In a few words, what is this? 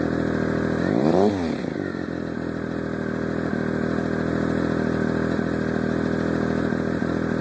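motorcycle engine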